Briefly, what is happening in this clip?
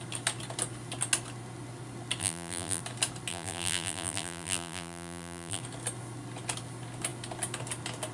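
Keystrokes on a computer keyboard as someone types a sentence: quick irregular runs of clicks broken by short pauses, over a steady low hum.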